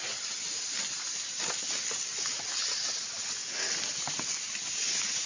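Rustling and crunching of dry grass under hooves and footsteps as a herd of cattle and buffalo moves through, scattered short clicks over a steady high hiss.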